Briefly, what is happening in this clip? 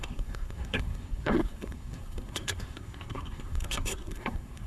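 Scattered small clicks and light knocks of hands working plastic and metal parts in a car engine bay, as the intake's air valve is unfastened and unplugged.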